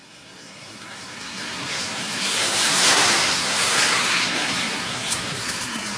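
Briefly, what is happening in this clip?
Sea waves washing and breaking as an even rushing noise.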